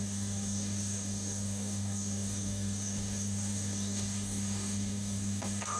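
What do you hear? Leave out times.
Steady low electrical hum, two even tones with a faint high hiss.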